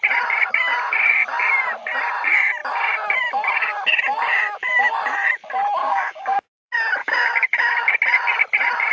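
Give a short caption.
White-breasted waterhens giving their territorial calls: a loud, dense, unbroken stream of repeated calls.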